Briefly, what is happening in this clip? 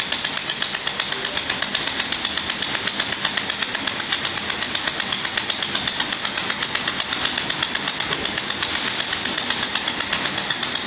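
Pulsed laser welding machine firing, a fast, even train of sharp ticks with a steady high whine.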